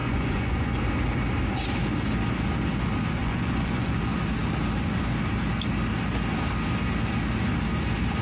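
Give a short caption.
Steady hiss over a low, even hum inside a vehicle cabin.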